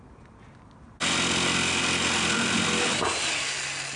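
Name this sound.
power tool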